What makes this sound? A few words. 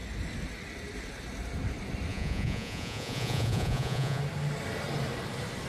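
car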